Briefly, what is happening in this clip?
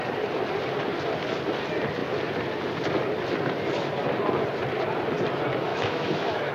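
Crowd ambience of a busy railway-station concourse: many people talking indistinctly, with scattered footsteps and heel clicks.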